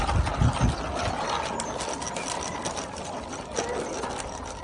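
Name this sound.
toy trike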